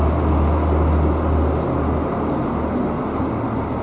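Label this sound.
bus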